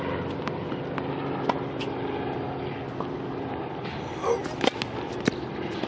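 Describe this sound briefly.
Tennis ball being bounced on a hard court and struck by a racket on serves: a string of short sharp pops.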